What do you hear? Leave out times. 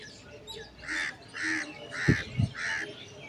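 Birds calling.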